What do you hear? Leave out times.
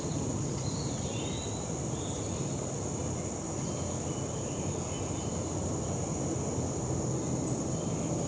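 A steady, high-pitched insect chorus drones without a break.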